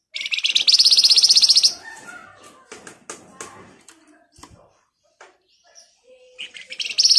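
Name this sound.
songbird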